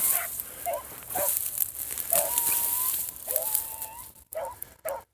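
Rabbit hounds baying on a trail: a run of short, quick barks, then two long drawn-out howls. The sound drops out briefly near the end.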